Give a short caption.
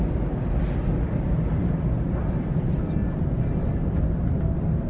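Steady low rumble of the car ferry Ishikari's engines and shipboard machinery, heard inside the ship.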